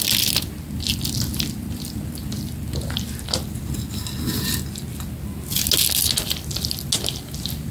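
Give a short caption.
Chopsticks stirring roasted peanuts into sticky candied ginger strands in an aluminium wok, with irregular scrapes and clinks against the metal.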